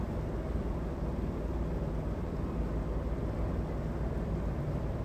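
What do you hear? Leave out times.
Boat engine running at a steady cruise while the boat moves along the river: an even, low drone with a faint hum.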